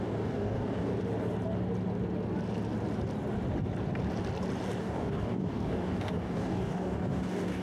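Wind buffeting the microphone over a steady low engine hum from boats on the river.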